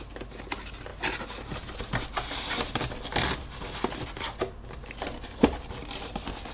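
Cardboard Commander deck box being opened by hand: flaps and card stock rustling and scraping, with many small clicks and one louder click about five and a half seconds in.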